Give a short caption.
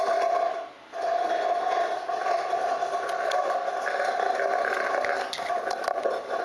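Hail and heavy rain pelting down: a dense patter of sharp hailstone hits over a steady rush of rain.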